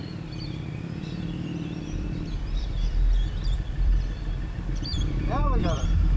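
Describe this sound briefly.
Learner motorcycle engine running during a slow cornering exercise.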